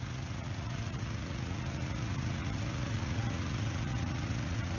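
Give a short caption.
Hot-air balloon inflation: the steady engine hum of a petrol-driven inflator fan, mixed with the rushing roar of the propane burner firing into the envelope.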